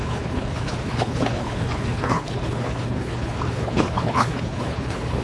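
Water splashing and slapping as cownose rays churn the surface of a shallow tank around a hand, with scattered sharper splashes. A steady low hum runs underneath.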